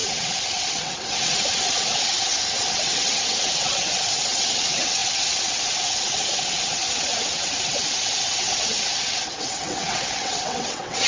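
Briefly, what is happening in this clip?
Sandpaper held by hand against a large wooden vase blank spinning on a wood lathe: a steady rubbing hiss over the lathe's steady running tone.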